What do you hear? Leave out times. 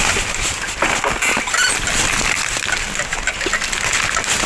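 Recumbent trike rolling down a rough dirt trail: tyres crunching over stones, twigs and leaf litter while the frame and chain rattle, in a continuous irregular crackle with a few brief high squeaks.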